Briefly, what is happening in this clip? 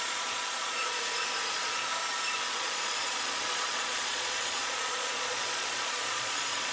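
Bandsaw running and cutting a wooden guitar-body blank along a drawn outline: a steady machine whine under the rasp of the blade in the wood, swelling a little as the cut is pushed through.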